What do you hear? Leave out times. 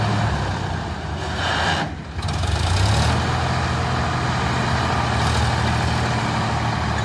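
Sonalika DI-750 tractor's diesel engine running steadily while its hydraulic tipping trailer is raised to dump a load of earth.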